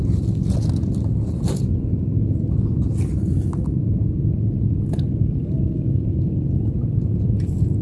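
Steady low wind rumble on the microphone, with a few short sharp clicks spread a second or two apart.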